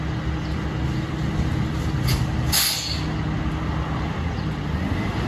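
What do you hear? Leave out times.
Freightliner Econic rear-loader garbage truck's diesel engine idling steadily.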